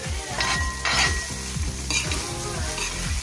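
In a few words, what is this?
stirring pot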